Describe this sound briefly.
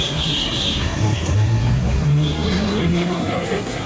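Busy street and workshop ambience: background voices over a steady rumble of road traffic.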